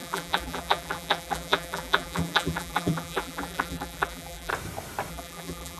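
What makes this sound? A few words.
transmission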